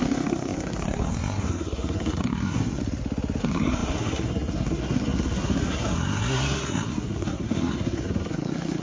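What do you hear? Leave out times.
Yamaha YZ250F dirt bike's single-cylinder four-stroke engine running close by, idling and being revved.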